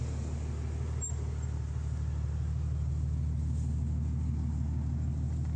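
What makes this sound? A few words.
jeep engine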